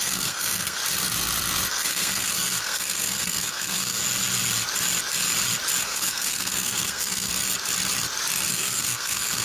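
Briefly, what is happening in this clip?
Angle grinder with an abrasive disc grinding steel on a gear's teeth, shaping the welded-up repair: a steady, loud running whine and grinding hiss, broken by frequent sharp ticks as the disc meets the teeth.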